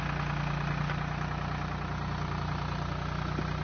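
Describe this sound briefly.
Ford 3000 tractor's three-cylinder engine running.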